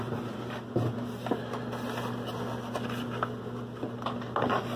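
Blister-carded die-cast toy cars being handled: scattered light clicks and taps of card and plastic packaging, with a brief cluster of louder rustling knocks near the end, over a faint steady hum.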